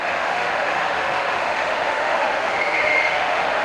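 A crowd applauding steadily, fading in at the start, with a short whistled note from the crowd about three seconds in.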